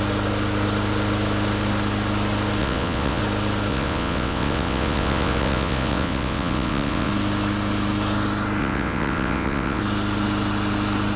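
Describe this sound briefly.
Briggs & Stratton Quantum single-cylinder engine on a walk-behind lawn mower running steadily. Its governor linkage is not working right: a stick jammed in the linkage is setting the engine's speed.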